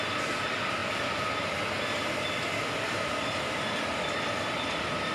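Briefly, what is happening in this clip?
Rubber-glove dipping line running: the chain conveyor carrying the hand-shaped formers and its drive make a steady, loud mechanical noise with a few constant whining tones.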